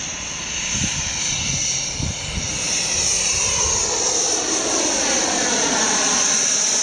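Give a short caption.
Radio-controlled scale model A-10 jet flying, its engines giving a steady high whine.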